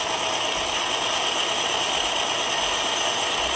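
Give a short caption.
ESU LokSound decoder's GE diesel prime mover sound played through a Bowser dual cube speaker in an HO scale BC Rail Dash 9 model, running steadily with a fast, even chug and faint whine. The small speaker gives it strong treble and little bass.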